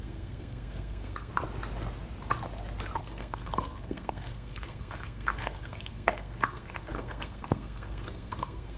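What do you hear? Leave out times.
A dog chewing sausages: soft, wet smacks and clicks of jaws and tongue in irregular runs with short pauses between.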